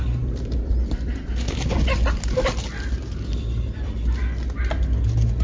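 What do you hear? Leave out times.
Chickens clucking on and off over a steady low rumble.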